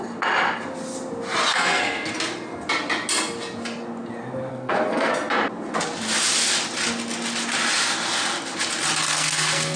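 Metal baking trays and a glass bowl knocked and set down on a wooden table, several sharp clatters in the first half. Then baking paper pulled off its roll and rustling, twice, near the end.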